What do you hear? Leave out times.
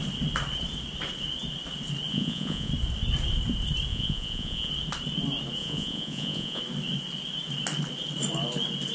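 A steady, high-pitched chorus of small calling animals keeps up without a break.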